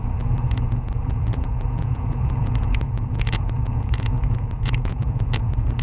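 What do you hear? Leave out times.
Wind buffeting the microphone of an action camera mounted on a road bicycle rolling at about 18 mph, heard as a steady low rumble. Frequent irregular sharp clicks and knocks sound over it.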